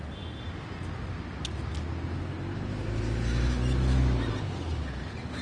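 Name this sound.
road traffic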